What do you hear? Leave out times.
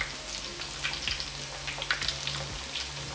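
Breaded chicken drumsticks deep-frying in hot oil in a cast-iron skillet.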